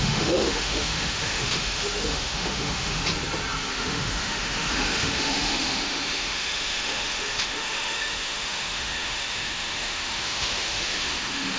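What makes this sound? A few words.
steam locomotive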